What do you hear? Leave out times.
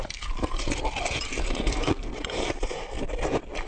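Shaved ice being bitten and chewed close to the microphone: a dense, continuous run of crisp, crackling crunches.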